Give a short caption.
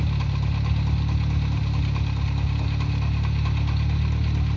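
Small wheel loader's diesel engine running hard while it scoops and lifts sand, its pitch dipping and recovering several times as the hydraulics take the load.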